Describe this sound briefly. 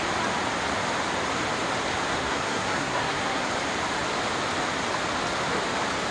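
Heavy rain falling steadily on rainforest foliage, a loud, continuous even hiss.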